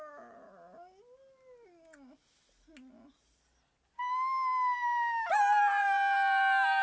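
Wordless, high-pitched puppet vocalising: wavering, gliding whines and hums, then a long held wail starting a little past halfway, joined about a second later by a second voice holding its own note.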